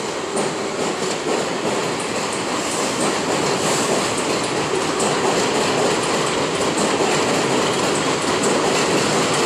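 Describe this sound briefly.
New York City subway train passing along an elevated track, its wheels clattering over the rail joints.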